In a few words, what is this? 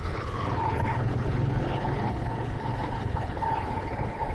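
motorcycle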